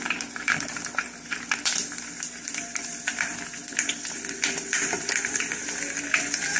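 Dried fish frying in hot oil in a pot: a steady sizzle with frequent sharp pops and crackles of spitting oil.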